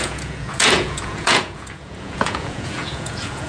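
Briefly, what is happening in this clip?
Meat cleaver chopping meat on a round wooden chopping block.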